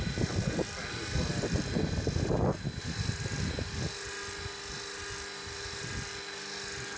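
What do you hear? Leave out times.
Wind buffeting the microphone in uneven gusts.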